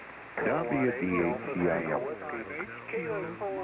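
A pileup of several amateur stations answering a call at once on 7.188 MHz single sideband, heard through the receiver: voices talking over one another in narrow, hissy radio audio, too jumbled for any one call sign to be pulled out. It starts a moment in, after a brief pause.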